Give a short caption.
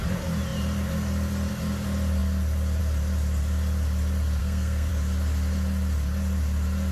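2017 Arctic Cat ZR 7000 snowmobile's 1049 cc three-cylinder four-stroke being started.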